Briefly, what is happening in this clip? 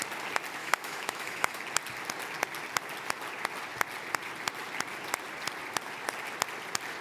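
A large standing audience applauding steadily: a standing ovation.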